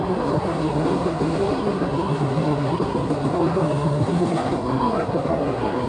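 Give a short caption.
Freight train cars passing close by: a loud, steady noise of steel wheels running on the rails, unbroken throughout.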